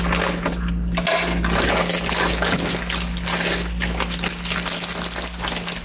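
Thin plastic shopping bag crinkling and rustling in quick, irregular crackles as it is handled to get a boxed phone out.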